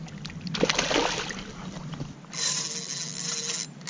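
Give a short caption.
Water splashing and sloshing alongside a kayak as a hooked cobia is fought at the surface, in scattered short bursts.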